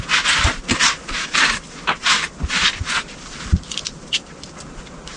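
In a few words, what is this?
cloth wiping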